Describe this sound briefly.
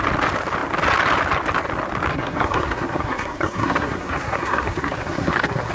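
Heavy storm rain and wind: a continuous rushing noise that swells and eases in gusts.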